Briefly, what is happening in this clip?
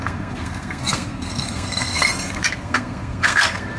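Hard objects clinking and knocking together in irregular strikes, some ringing briefly.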